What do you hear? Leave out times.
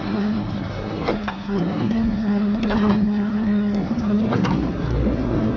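Steady hum of a boat engine running nearby, over wind on the microphone. Scattered clicks and knocks come as a whiting is wound in on a sidecast reel and landed in the aluminium boat.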